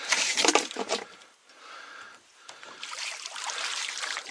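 Water splashing and sloshing around a small boat, with a few louder splashes in the first second, then a steadier wash of water.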